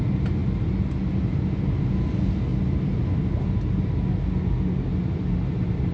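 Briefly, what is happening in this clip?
Airbus A320-214 cabin noise while taxiing, heard from a window seat beside the wing: a steady low drone with a hum from its CFM56 engines at taxi power.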